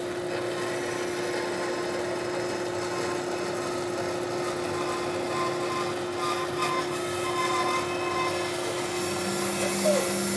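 Bandsaw running with a steady hum while its 3/8-inch blade cuts a curved line through a walnut board.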